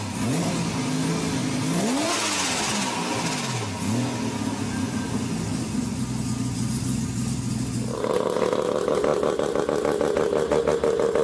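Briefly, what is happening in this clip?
Mazda RX-7 rotary engine revved in repeated free-revving blips, rising and falling.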